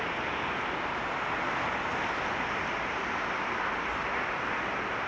Berlaymont. Rue de la Loi, Bruxelles, Belgium - Berlaymont Ambience
Background sounds of traffic reflected in the Berlaymont building. Binaural recording